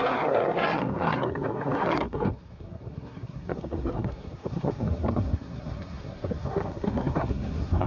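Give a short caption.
Strong storm wind blowing across a phone's microphone in loud gusts, with quieter lulls between the surges.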